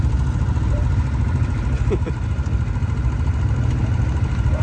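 ATV engine idling steadily, with a fast even pulse.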